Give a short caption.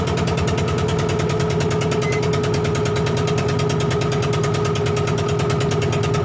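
A fishing boat's engine running steadily with an even, rapid pulse, heard from inside the boat's cabin.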